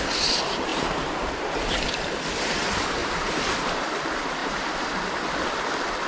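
Steady rushing of a small mountain creek running over a shallow riffle, with a short louder noise about one and a half seconds in.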